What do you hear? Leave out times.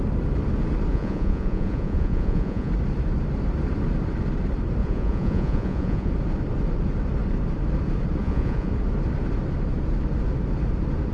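Car driving at a steady speed on a highway: an even, unbroken road and engine rumble.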